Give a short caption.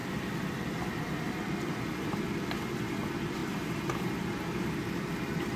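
Steady low kitchen rumble from the stove while beef curry cooks, with faint scattered scrapes and clicks of a wooden spatula stirring the thick curry in a nonstick pan.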